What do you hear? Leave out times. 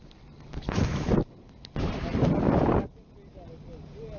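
Wind buffeting the camera microphone on a moving boat.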